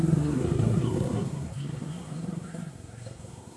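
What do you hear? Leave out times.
Chickens clucking.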